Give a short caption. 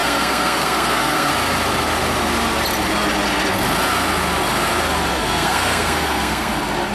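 Carlton SP4012 stump grinder running hard, its Kohler 27 hp V-twin gas engine and spinning cutter wheel giving a loud, steady noise with a high whine.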